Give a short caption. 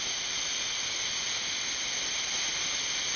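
High-pressure compressed air hissing steadily, with a thin high whistle, as it flows from the fill tank into a PCP air gun and straight out again: the gun's firing valve is stuck open, so the air escapes instead of charging the reservoir.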